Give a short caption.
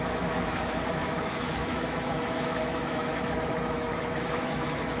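Boat's outboard motor running steadily at trolling speed, a constant drone with water washing past the hull.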